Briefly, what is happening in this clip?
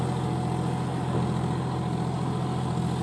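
Tractor engine idling steadily with a low drone.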